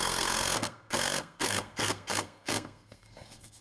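Cordless impact driver driving a construction screw through a door jamb into the framing. It runs once for nearly a second, then gives about five short trigger pulses, two or three a second, setting the screw head flush.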